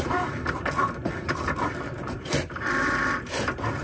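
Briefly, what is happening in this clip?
Cricut Maker cutting machine running a test cut in white cardstock.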